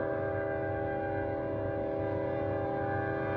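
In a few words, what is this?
locomotive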